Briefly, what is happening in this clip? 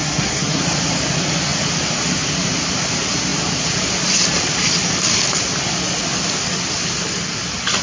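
Steady outdoor background rumble and hiss.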